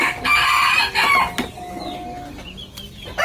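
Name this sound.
rooster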